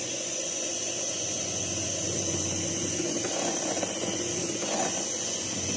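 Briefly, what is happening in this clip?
Electric hand mixer running steadily with a constant whine, its beaters whisking egg whites and sugar in a plastic bowl as the egg yolks are added.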